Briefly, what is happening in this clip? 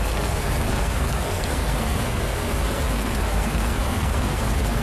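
Steady, even rain falling without let-up.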